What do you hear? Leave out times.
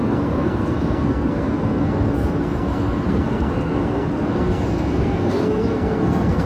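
R160 subway car running along the line, heard from inside the car: a steady rumble and rail noise.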